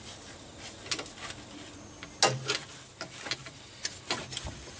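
Scattered clicks and knocks of parts and tools being handled during fuel-line work, with a sharper knock about two and a half seconds in, over a low steady hum.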